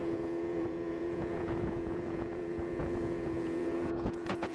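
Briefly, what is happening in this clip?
Speedboat engine running steadily at speed, a constant high drone, with wind buffeting the microphone and spray hissing.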